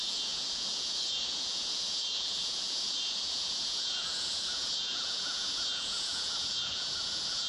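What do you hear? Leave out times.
Evening insect chorus.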